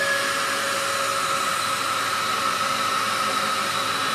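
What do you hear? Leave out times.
Bandsaw motor starting and running up.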